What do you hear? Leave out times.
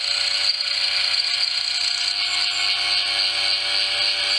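A band saw runs steadily while cutting a small wooden carving blank, a pattern-covered block taped together with clear tape.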